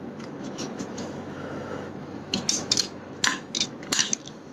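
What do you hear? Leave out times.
Close-up eating sounds: a person eating snail curry by hand, with irregular sharp clicks and short sucks as snails in their shells are handled and sucked at the mouth, over a steady low background hum.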